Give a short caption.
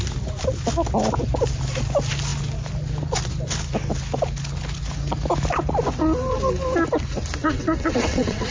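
Chickens clucking in short, soft, scattered calls while the flock pecks and scratches in dry leaf litter.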